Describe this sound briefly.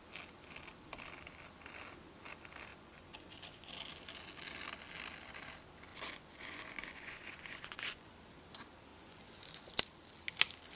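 Utility knife blade scoring through a strip of printed masking tape and its backing on a cutting mat, a scratchy, uneven scraping.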